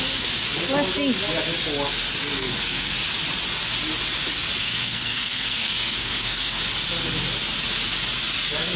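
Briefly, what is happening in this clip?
A steady high hiss throughout.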